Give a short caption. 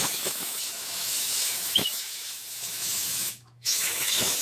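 Compressed-air blow gun blowing debris off a chainsaw in three blasts of hiss.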